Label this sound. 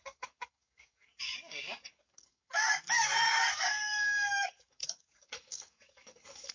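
rooster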